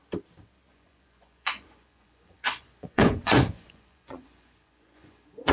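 A series of wooden knocks and thuds in a small boat cabin, loudest a pair about three seconds in and a cluster near the end: a cabin door being handled and footsteps on wooden steps.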